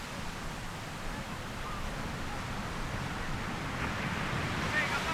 Estrada da Praia, Malpica, La Coruña, Espagne - Waves at Praia de Seaia
Waves at Praia De Seaia, Malpica, Galicia, Spain, Zoom H6
18 August 2019, 17:58